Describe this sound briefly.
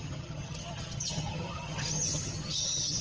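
High-pitched animal calls.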